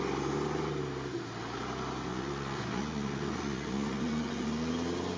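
Off-road vehicle's engine running under load, its pitch rising and falling as the throttle changes.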